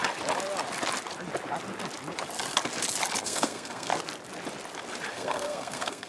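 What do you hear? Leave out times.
Soldiers crawling under barbed wire over stony ground: continuous scraping and scuffing of gravel and uniform fabric, with men's voices calling out now and then.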